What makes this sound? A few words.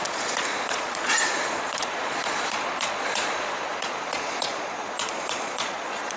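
wood batoning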